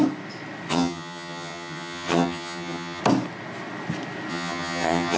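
Large chef's knife chopping through monkfish onto a wooden chopping block: five sharp chops at uneven intervals, roughly a second apart.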